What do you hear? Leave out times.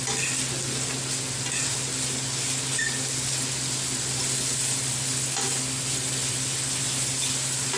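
Chicken pieces sizzling in hot oil in an aluminium frying pan, with a steady hiss. A metal utensil turning the pieces clinks against the pan now and then, and a steady low hum runs underneath.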